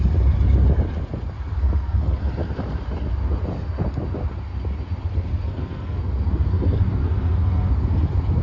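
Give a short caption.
Freight train led by Kansas City Southern, Union Pacific and Canadian Pacific diesel locomotives rolling across a steel girder bridge: a loud, uneven low rumble with scattered clanks from the wheels and rails.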